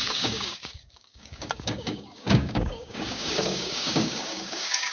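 Plastic bag crinkling and rustling as it is handled, with a thump about two and a half seconds in.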